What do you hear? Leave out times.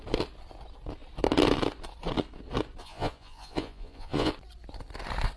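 Crushed ice packed into a slab being bitten and chewed.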